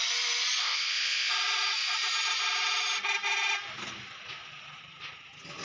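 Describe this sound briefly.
Heavy electric drill driving a honing tool in a diesel engine's cylinder bore, polishing the bore.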